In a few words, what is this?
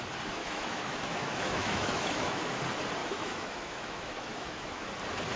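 sea waves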